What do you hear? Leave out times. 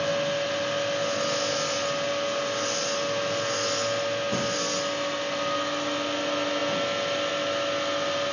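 Pipe bending machine running with a steady mechanical hum and whine.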